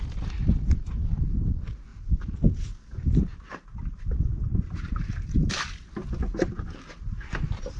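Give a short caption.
Wind buffeting the microphone as an uneven low rumble, with scattered knocks and rustles of pots and other objects being handled.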